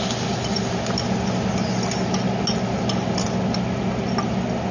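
A metal utensil clinking and scraping against a small saucepan in quick, irregular taps as sauce is poured out of it into a pan, over a steady low hum.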